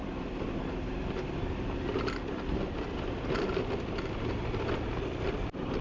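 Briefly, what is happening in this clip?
Motorcycle riding over a rough unpaved gravel road: engine running under heavy wind rush on the microphone, with occasional knocks from the bumpy surface.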